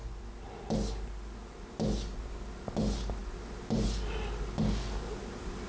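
Six dull knocks about a second apart, each with a deep thud.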